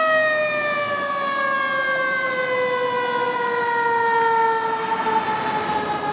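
Fire engine siren winding down in one long, slowly falling tone, rich in overtones.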